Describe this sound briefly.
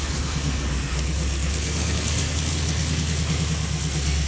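Chevy 350 V8 in a 1979 Jeep CJ-5 running at low speed under load on a rough trail, heard from inside the Jeep, with a few sharp knocks as it crawls over the ground.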